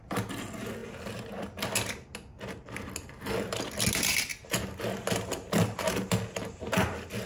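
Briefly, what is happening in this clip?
Metal diecast toy cars clattering against one another as the pile is shoved along, with many quick irregular clicks and knocks and a few louder clusters. Some cars tip into a plastic funnel.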